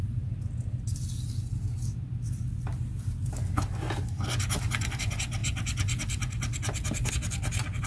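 Plastic scratcher rubbing the latex coating off a Texas Loteria scratch-off lottery ticket in rapid back-and-forth strokes. It is sparse at first and turns into steady fast scratching about halfway through, over a low steady hum.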